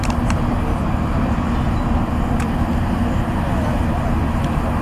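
Jet airliner's engines at takeoff power during its roll and lift-off, a steady deep rumble. A few sharp clicks in the first half-second.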